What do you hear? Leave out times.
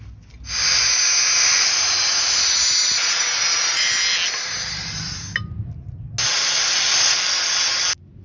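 Angle grinder with a thin cutting disc grinding through glass bottles, a steady high-pitched grinding hiss.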